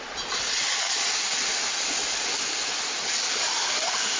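Raw chicken pieces sizzling in a frying pan, a steady hiss that sets in suddenly about half a second in, just after a light click.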